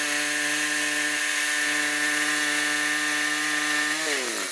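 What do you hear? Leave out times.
Woodland Mills HM122 portable bandsaw mill running.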